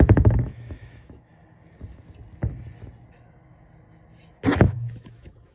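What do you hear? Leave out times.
Handling noise: bumps, knocks and rubbing against the phone as it is moved.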